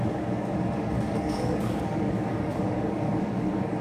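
Steady mechanical drone and hum with a few faint ticks.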